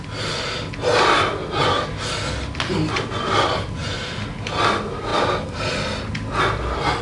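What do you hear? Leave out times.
A man breathing hard through a set of kettlebell swings.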